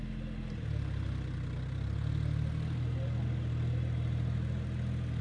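John Deere tractor's diesel engine running steadily at working speed, its low pitch shifting slightly about a second in and again a little after two seconds.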